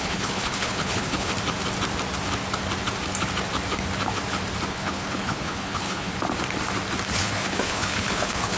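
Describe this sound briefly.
A guinea pig making a run of small, soft, piglet-like grunts while it roots and nibbles in hay, with crisp rustling and clicking of the dry hay.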